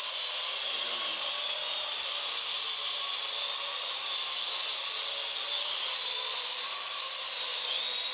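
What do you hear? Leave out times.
Parrot AR.Drone quadcopter's four electric rotors whining steadily in flight, the pitch wavering as it manoeuvres.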